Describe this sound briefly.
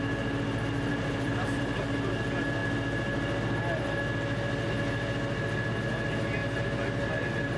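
Inside the cab of a Nohab diesel-electric locomotive hauling a heavy freight train: the diesel engine drones steadily, with a steady high whine above it, unchanged throughout.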